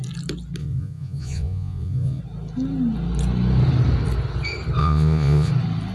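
A loud low rumble that swells about two and a half seconds in and holds, with a hissing haze above it, and a few small clicks early on.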